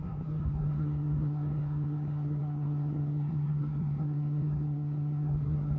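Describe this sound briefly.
Supercharged 4.6-litre V8 of a 2003–04 Mustang SVT Cobra, heard from inside the cabin through an SLP catted X-pipe and Magnaflow Street Series cat-back, pulling hard under acceleration with a rising supercharger whine.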